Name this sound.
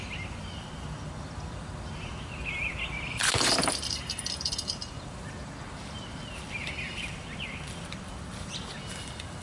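slingshot ball impact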